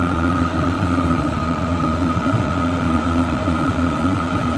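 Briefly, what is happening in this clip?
Chinese diesel air heater (Webasto clone) running steadily, its combustion blower and hot-air fan giving a constant whir with a steady tone in it.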